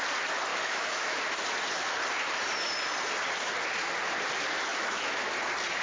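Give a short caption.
Hall full of students applauding steadily.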